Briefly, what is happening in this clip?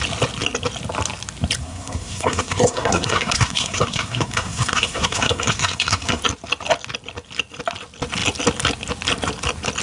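Wet, close-up chewing, slurping and squishing of king crab meat, a dense run of small smacks and clicks.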